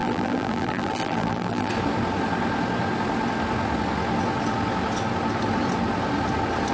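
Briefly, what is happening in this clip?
Steady mechanical hum, with a few sharp taps of a kitchen knife on a cutting board as cucumber is cut.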